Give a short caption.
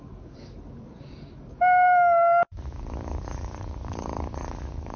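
Domestic cat meowing.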